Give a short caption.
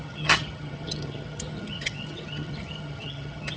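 Small birds chirping.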